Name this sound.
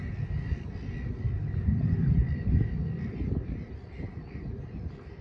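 wind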